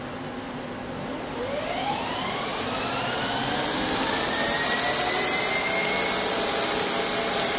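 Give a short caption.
Daewoo Puma 400 CNC lathe spindle and 15-inch chuck spinning up.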